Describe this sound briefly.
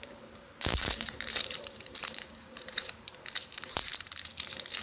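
Foil wrapper of a Panini Brilliance basketball card pack being torn open and crinkled.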